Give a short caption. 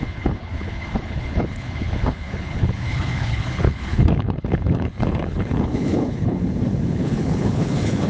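Boeing 737-800's twin CFM56 jet engines at takeoff thrust during its takeoff roll.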